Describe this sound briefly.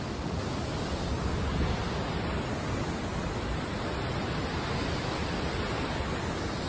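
Siffleur Falls pouring into its gorge: a steady, even rush of falling water.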